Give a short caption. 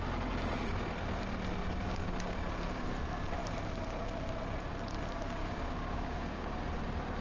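An SUV engine running low and steady as the vehicle crawls down a rough grassy slope, with tyre and suspension rumble and a few short knocks.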